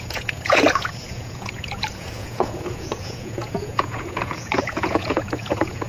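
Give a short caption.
Water in a plastic bucket sloshing and lightly splashing as water-soluble fertilizer settles into it.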